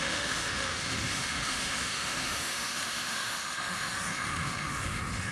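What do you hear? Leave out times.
Radio-controlled racing boats' small engines running at high revs, a high whine whose pitch wavers up and down as the boats turn and run past.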